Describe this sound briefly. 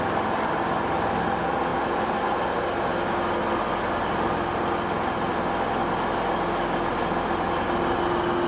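A Class 185 diesel multiple unit approaching and drawing into the station.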